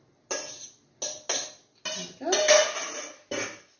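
Metal salad servers scraping and clinking against a stainless steel mixing bowl as leafy salad is pushed out of it, a run of separate clatters with the loudest, busiest stretch a little past the middle.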